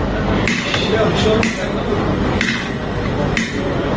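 Turkish ice cream vendor's long metal paddle striking the metal rim and lids of the dondurma freezer, making four sharp ringing clangs about a second apart as part of the vendor's cone-teasing routine.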